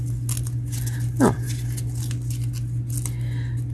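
Crinkling and rustling of a strip of double-sided tape and its backing liner being handled and peeled, a string of short scratchy crackles, over a steady low hum.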